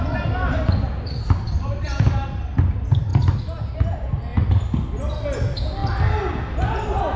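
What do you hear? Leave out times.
Game sounds on an indoor basketball court: a basketball bouncing repeatedly on the hardwood, over near-continuous voices of players and spectators, with the echo of a large gym.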